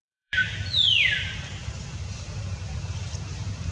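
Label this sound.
animal call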